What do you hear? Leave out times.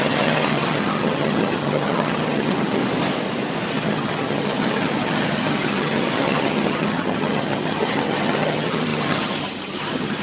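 Intermodal freight train's double-stack container cars and trailer flatcars rolling past steadily: continuous wheel and rail noise with rattling cars, and intermittent high-pitched squeals.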